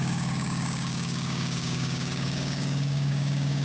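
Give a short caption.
M4 Sherman tank's air-cooled radial engine running steadily as the tank drives and turns.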